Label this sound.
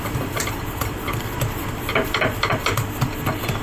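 dough handling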